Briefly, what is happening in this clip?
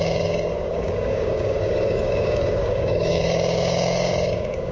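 Cammed Camaro SS V8 through an MBRP exhaust, heard from outside at the rear of the car, pulling hard at highway speed.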